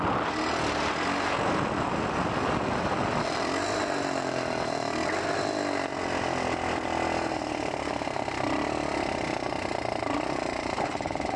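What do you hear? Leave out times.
X18 super pocket bike's small two-stroke engine running under way, its pitch rising and falling as the throttle changes, with wind rushing over the helmet-mounted microphone.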